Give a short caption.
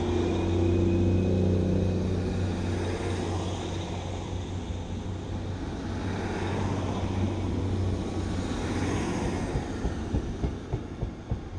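British Rail Class 150 diesel multiple unit pulling away from the platform on its underfloor Cummins diesel engines.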